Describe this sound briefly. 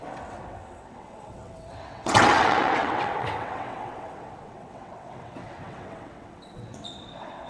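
A racquetball struck hard in an enclosed court.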